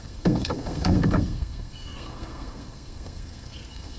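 Two short thumps with some splashing rustle as a small redfish on the hook is handled and flops beside the boat, about half a second and a second in. After that it is quiet apart from a few faint, short high chirps.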